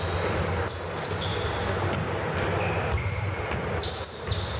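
Basketball game on a hardwood gym court: the ball bouncing and sneakers giving short, high-pitched squeaks as players cut and stop, over steady low background noise in the gym.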